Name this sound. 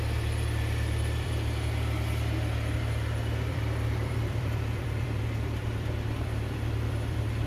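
car engine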